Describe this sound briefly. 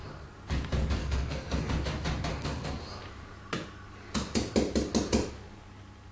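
Short-bristled stippling brush tapping paint onto a stretched canvas, laying in tree foliage.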